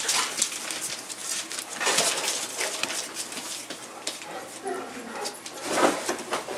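A litter of young bullmastiff puppies whimpering and squeaking, over scratching and rustling as they scrabble about on a blanket, with a louder cry about six seconds in.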